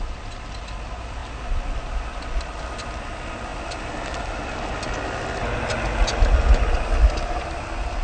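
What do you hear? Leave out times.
Electric motor of a converted Krot walk-behind cultivator, run through a frequency converter, pulling a plough through soil on heavy cast-iron lug wheels.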